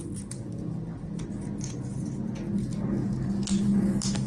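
Light clicks and scrapes of a small screwdriver and fingers working a laptop SSD cover to free the NVMe drive from it. There are a few sharper clicks near the end, over a steady low hum.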